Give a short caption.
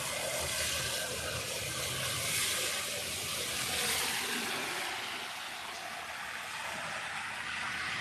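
Steady hiss of rain and car tyres on a wet road, swelling a few times as vehicles pass.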